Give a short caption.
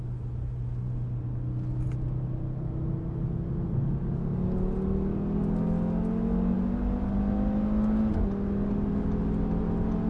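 A 2018 Audi RS3's five-cylinder engine with its non-OPF exhaust, heard from inside the cabin under hard acceleration.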